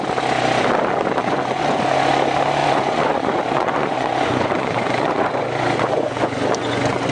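Quad (ATV) engine running steadily while riding along a dirt trail, heard from aboard the moving quad with wind noise on the microphone.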